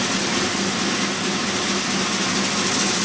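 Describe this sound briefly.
N scale model locomotives running on the layout's track.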